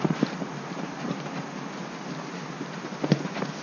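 Soft thumps of play on an artificial-turf football pitch: a quick run of them at the start and one more about three seconds in, over a faint steady outdoor hiss. A man says a word at the very end.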